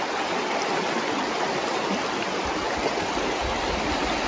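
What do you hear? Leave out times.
A shallow, rocky river rushing and burbling over stones in a steady wash of water noise.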